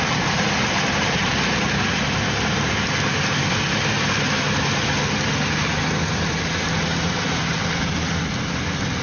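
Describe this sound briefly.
Kubota DC-95 combine harvester's diesel engine running at a steady, unchanging pitch as the machine harvests rice.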